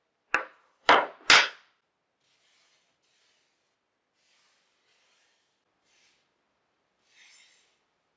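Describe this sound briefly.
Wooden pieces of a picture frame clamping jig knocked down on an MDF base.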